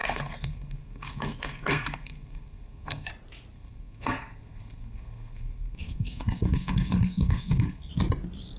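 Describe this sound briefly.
Hand screwdriver driving screws into a wooden base, with wooden parts being handled and fitted together: scattered short scraping bursts, clicks and knocks.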